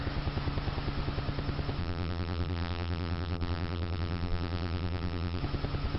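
Steady low hum with a fast, even pulsing buzz, the background noise of the room or recording, with a brief faint rustle about three seconds in.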